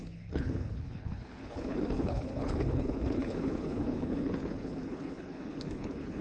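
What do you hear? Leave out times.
Mountain bike riding down a dirt trail: the tyres rumble over the dirt, with occasional short rattles and clicks from the bike, and wind buffets the camera microphone.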